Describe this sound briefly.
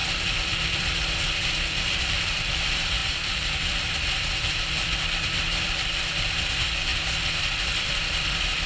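Motorcycle engine running at a steady cruising speed, with wind rushing over the microphone.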